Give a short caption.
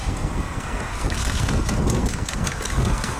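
Paintball markers firing in quick, irregular volleys, sharp pops and cracks one after another, over a low, uneven rumble.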